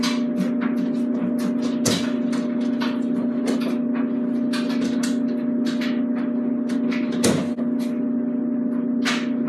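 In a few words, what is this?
hum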